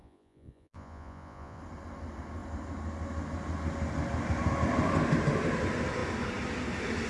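A train running past on the line, starting abruptly about a second in and growing steadily louder over the next few seconds, with a low steady hum under the rolling noise.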